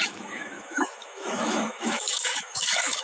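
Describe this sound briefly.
A hand mixing thick gram-flour batter with chopped cauliflower and potato in a plastic bowl.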